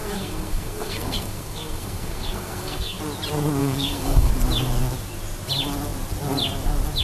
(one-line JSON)
{"title": "alto, bumble bees in a lavender bush", "date": "2009-07-25 00:06:00", "description": "early in the morning, humble bees in a lavender bush\nsoundmap international: social ambiences/ listen to the people in & outdoor topographic field recordings", "latitude": "44.11", "longitude": "8.00", "altitude": "650", "timezone": "Europe/Berlin"}